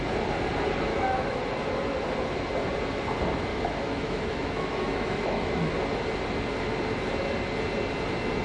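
Steady city background noise: a continuous din of traffic and street activity, with no clear single event.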